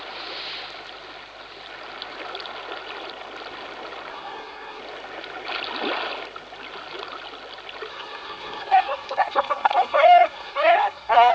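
Tundra swans (Bewick's swans) giving a rapid series of loud honking calls, about three a second, starting about two-thirds of the way in. Before the calls there is a steady rushing hiss with a brief swell near the middle.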